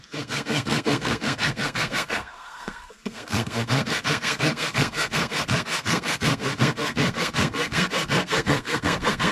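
Hand saw cutting through an old wooden plank in quick, even back-and-forth strokes, pausing briefly about two seconds in, then sawing on until it stops abruptly near the end.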